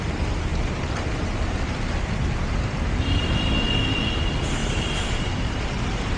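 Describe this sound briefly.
Steady city street traffic noise from cars and other vehicles on wet streets, with a few short car horn toots.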